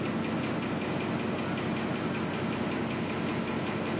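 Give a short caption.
Small diesel shunting locomotive's engine running steadily at a low, even note.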